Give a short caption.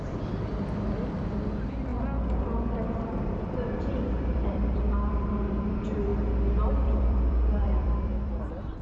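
Busy station-platform sound: people's voices all around.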